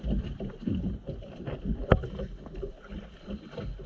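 Water sloshing against a small boat's hull, with one sharp knock about two seconds in.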